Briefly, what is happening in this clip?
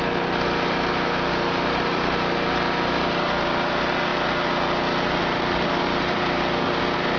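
Engine-driven generator set with a Harbor Freight generator head running steadily under load, powering an electric air compressor that runs along with it.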